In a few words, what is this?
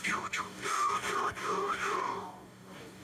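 voice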